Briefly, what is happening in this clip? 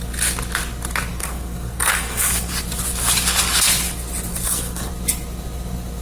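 Scissors cutting out a paper pattern piece: irregular snips and paper rustling.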